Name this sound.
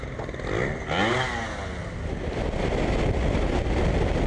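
motorcycle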